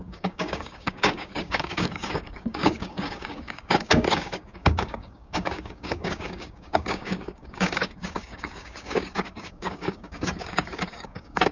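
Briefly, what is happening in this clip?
Cardboard boxes, plastic canisters and paper packets being set down and slid into a metal mesh rolling cart: irregular taps, clacks and rustles.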